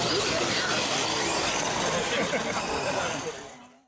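People talking and laughing over the running of an R/C monster truck on grass, the whole sound fading out near the end.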